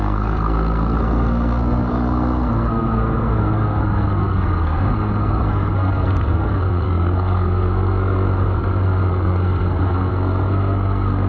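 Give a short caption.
500cc mini sprint engine running hard at racing speed, heard from onboard the car, its pitch rising and falling gently as the throttle comes on and off through the turns.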